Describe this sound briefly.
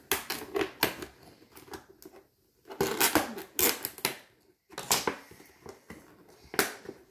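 Plastic capsule packaging of a Pikmi Pops Jelly Dreams toy being handled and opened by hand, with a run of clicks, taps and crackles of plastic and tape.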